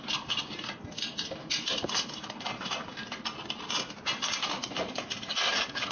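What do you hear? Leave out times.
Hands fitting cables and a plastic headlight to an electric bike's front fork: irregular clicks, taps and rustles of small plastic and metal parts.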